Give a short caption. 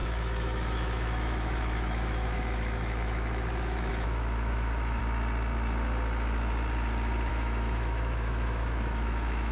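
Morooka MK70 rubber-tracked crawler tractor's diesel engine running steadily as the machine works across the field. The tone changes abruptly a few times.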